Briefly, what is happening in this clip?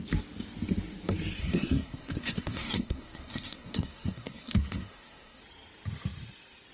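Handling noises.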